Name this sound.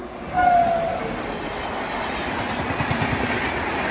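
train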